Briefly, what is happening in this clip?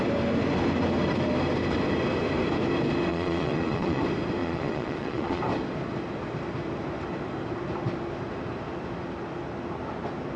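Yellow JR West electric multiple unit passing close by and running away down the line. Its motors hum with a steady whine, and the wheels clack over rail joints.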